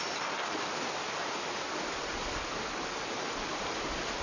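A truckload of mullet and water sliding out of the back of a truck onto a wet concrete floor, a steady rushing, splashing pour.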